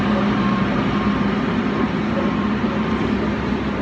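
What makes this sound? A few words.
reversing alarm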